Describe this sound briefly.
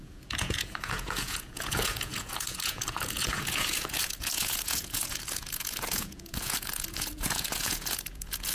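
Thin clear plastic toy bag crinkling and tearing as it is handled and ripped open by hand, close to the microphone.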